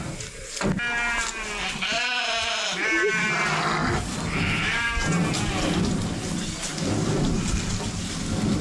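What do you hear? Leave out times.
Farm livestock bleating.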